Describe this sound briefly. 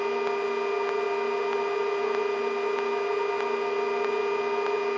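Sikorsky S-64 Skycrane helicopter hovering over its landing pad, heard inside the cockpit: a steady whine of several even tones over a constant hiss from the turbines and rotor drive.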